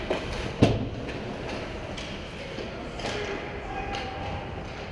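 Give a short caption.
Youth ice hockey play in an echoing indoor rink: skates on ice and sticks and puck knocking, with a few sharp impacts standing out, and voices calling out across the rink.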